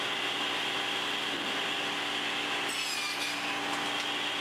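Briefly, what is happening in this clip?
Sawmill saw machinery running, with a steady high whine over a mechanical hum.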